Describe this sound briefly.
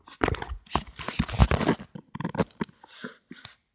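Small dog chewing and tugging at a plush toy right at the microphone: close crunching and rustling in irregular bursts.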